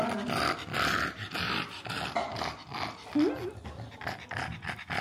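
Toy poodle puppy making small growling and whimpering noises.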